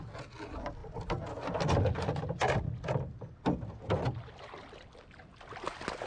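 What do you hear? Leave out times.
Clunks and knocks against a canoe hull with some water splashing as a shot carp is brought aboard and handled on the canoe floor.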